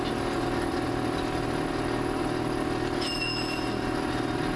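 Portable air compressor running steadily with an even motor hum. A brief high beep sounds about three seconds in.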